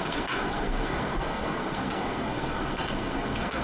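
A few irregular light metal clicks, the loudest about half a second in and near the end, as a brass LPG hose adapter is screwed into the threaded fitting of a portable butane stove's steel body.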